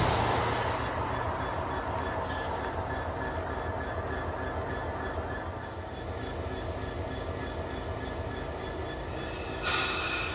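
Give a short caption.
GB Railfreight Class 66 diesel-electric locomotive's EMD two-stroke V12 running as it moves slowly across a level crossing.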